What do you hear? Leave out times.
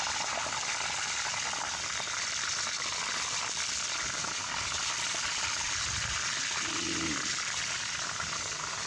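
Chicken leg quarters deep-frying in hot oil in a wok, a steady dense sizzle and bubbling with a few low thuds.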